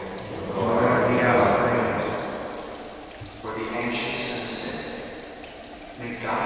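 A man's voice speaking in phrases separated by short pauses, echoing in a large church.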